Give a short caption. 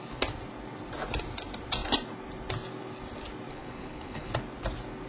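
Hands folding and tucking paper on a plastic binder: scattered paper crinkles and light taps.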